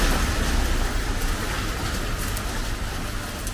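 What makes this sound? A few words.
motor vehicle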